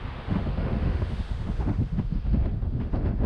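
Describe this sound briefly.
Road and traffic noise heard from a moving car, with wind buffeting the microphone.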